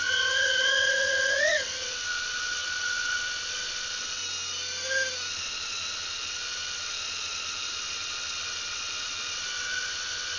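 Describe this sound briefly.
BetaFPV Aquila16 FPV quadcopter's motors and propellers whining steadily in flight. The pitch bends up and down with throttle.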